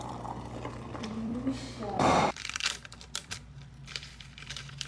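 Liquid pouring from a stainless-steel saucepan into a ceramic bowl, with a short rising tone as the bowl fills. About two seconds in comes a loud, sharp rip, then the quick crackling crinkle of a plastic packet being handled.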